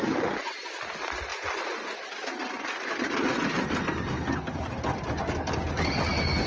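1921 wooden roller coaster train running along its wooden track. A rush of wind at the start eases for a few seconds, then a low rumble of the wheels on the track builds from about three and a half seconds in as the train swings into a banked curve. A thin, steady high tone joins near the end.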